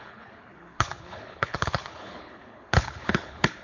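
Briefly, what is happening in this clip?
Aerial fireworks display: shells bursting with sharp bangs, dozens through the stretch, some in rapid clusters, with long crackling sparkle between the reports.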